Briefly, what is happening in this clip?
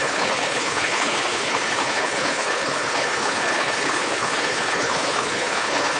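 Steady, even background hiss with a faint thin whine held throughout, and no distinct events.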